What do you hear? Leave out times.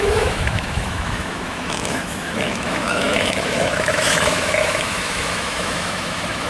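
Steady wind and surf noise on the beach, with scattered faint calls that could come from the resting seals and sea lions.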